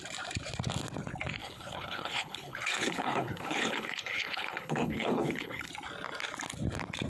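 Sea water lapping and splashing against the hull of a small outrigger boat, with knocks and scrapes of wood and fishing gear against the boat. The loudest knocks come about half a second in and again near the end.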